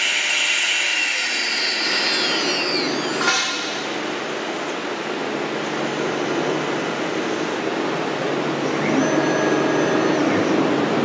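CNC router spindle running and cutting into a sheet, a steady high whine over a dense cutting noise. About three and a half seconds in there is a sharp click, after which the whine fades and the cutting noise carries on.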